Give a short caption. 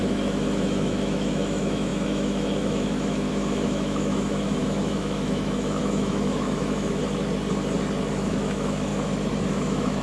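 Steady mechanical hum of a marine aquarium's pumps running, with several fixed tones and no change throughout.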